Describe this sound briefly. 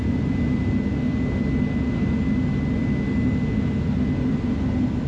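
Ferry's engines running steadily underway, a low drone with a steady rushing noise over it.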